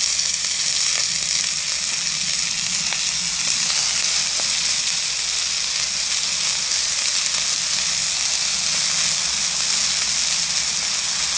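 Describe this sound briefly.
Beef steak sizzling as it sears in an enamelled cast-iron pan, a steady fat-and-juice hiss.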